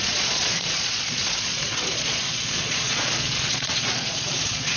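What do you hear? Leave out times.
Hand-held sparkler burning with a steady crackling hiss.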